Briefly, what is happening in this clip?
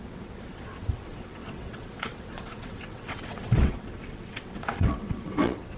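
Vinyl records in their sleeves being flipped through on a wooden shelf: scattered light clicks and knocks of the jackets against each other and the shelf.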